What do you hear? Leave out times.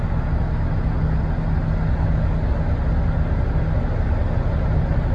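Steady low rumble of motor vehicles, with a constant engine-like hum and no break in it.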